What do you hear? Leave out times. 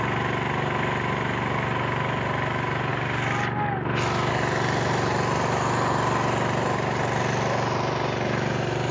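A motor running steadily with a constant, even drone and no changes in pace.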